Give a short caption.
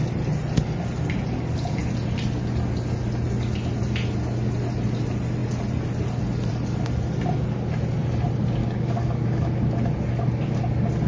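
Water running and splashing steadily in the plumbing of a sewage ejector tank that is overflowing onto the basement floor, over a steady low machine hum.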